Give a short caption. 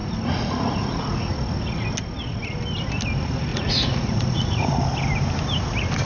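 Honeybees buzzing over an open hive, with scattered clicks and knocks from the wooden frames and hive box being handled.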